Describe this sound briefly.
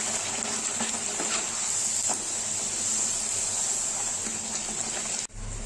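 Bhatura dough deep-frying in hot oil in a kadhai, sizzling steadily with small crackles while it is pressed down with a slotted spoon.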